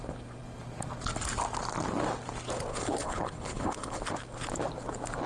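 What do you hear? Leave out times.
Close-miked eating: crunching bites into a fried egg roll and chewing, heard as many short crackles and clicks.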